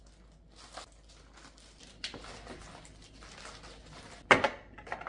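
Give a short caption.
Plastic food packaging and wrap crinkling and rustling as gloved hands handle it, with sharp clacks of plastic storage containers and lids being set down and fitted, in irregular bunches.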